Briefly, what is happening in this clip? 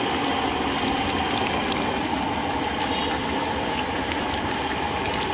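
A loud, steady mechanical hum, like a motor or pump running without a break.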